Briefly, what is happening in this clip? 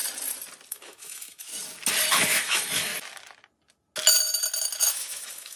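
Hard dry rodent-food pellets poured from a stainless steel scoop into a plastic basin, clattering and rattling, with the scoop scraping and clinking through the kibble.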